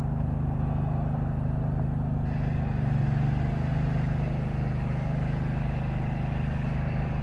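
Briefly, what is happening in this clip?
An engine running at a steady idle-like drone.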